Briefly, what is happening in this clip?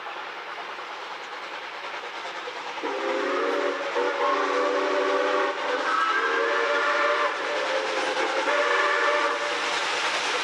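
Steam locomotive approaching and growing louder.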